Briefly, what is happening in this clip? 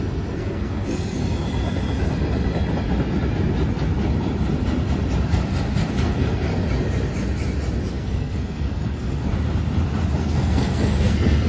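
Freight cars of a passing freight train rolling by: steel wheels rumbling and clacking steadily on the rails.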